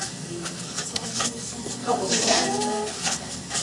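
A marker scratching on paper as numbers are written by hand, in short strokes, with a faint voice in the background about two seconds in.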